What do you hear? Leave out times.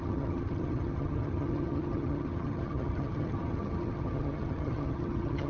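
Vehicle engine running steadily under way: a constant low rumble with a steady hum above it.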